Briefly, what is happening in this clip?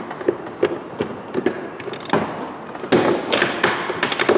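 Irregular clicks, knocks and rattles of parts and tools against the metal and plastic inside a car door, as hands work in the door cavity to fasten a side mirror. They come in short clusters with quieter gaps between.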